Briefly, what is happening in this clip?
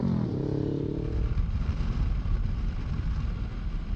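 Motorcycle engine heard from the rider's own camera while riding, with road and wind noise.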